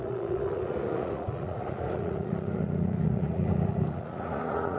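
Ford F-150 SVT Raptor pickup's V8 engine accelerating hard as the truck drives past on a dirt track, the engine note rising and falling, loudest as it passes closest.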